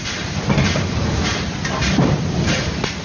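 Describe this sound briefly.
Pneumatic blind rivet gun at work: a steady hiss of compressed air, broken by irregular sharp snaps as rivets are pulled and their mandrels break off.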